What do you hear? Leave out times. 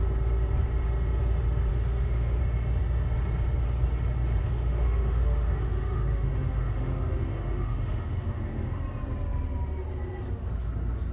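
DAF DB250 double-decker bus's diesel engine running under a steady low rumble.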